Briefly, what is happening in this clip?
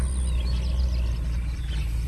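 Outdoor ambience.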